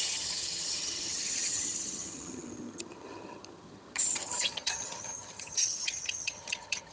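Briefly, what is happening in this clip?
16 g CO2 cartridge discharging through an inflator head into a bicycle tyre.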